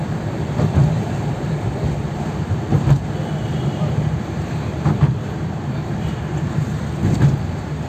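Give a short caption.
Steady engine and road noise of a moving car heard from inside the cabin.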